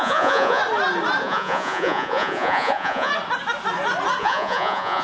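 Stand-up comedy audience breaking into loud laughter all at once in reaction to a punchline, many voices laughing together without letup.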